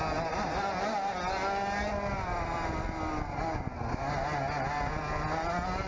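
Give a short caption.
100cc Parilla reed-valve two-stroke kart engine at racing pace.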